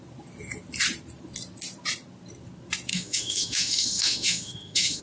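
A small kitchen knife scraping the white pith and seeds out of a cut piece of bitter gourd: a series of short, crisp scrapes and crunches, a few spaced ones at first, then coming quicker from about halfway through.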